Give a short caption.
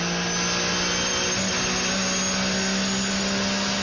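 Porsche 911 GT3 Cup's flat-six racing engine under hard acceleration, heard from inside the cockpit. Its pitch climbs through each gear and drops sharply at quick gear changes.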